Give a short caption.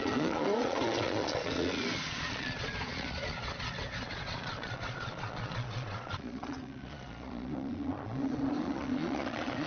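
Toyota Cressida drag car's 2JZ straight-six engine revving in repeated sharp rises in pitch, with steadier stretches of running between them.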